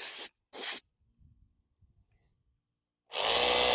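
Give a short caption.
Corded hammer drill boring a masonry bit into a poured concrete foundation wall to make anchor holes. It starts with a few short trigger bursts.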